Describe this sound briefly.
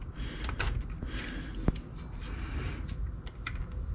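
Light metallic clicks, taps and scraping as hands work a bolt and spacer on an LS engine's accessory bracket in a cramped spot behind the crank pulley.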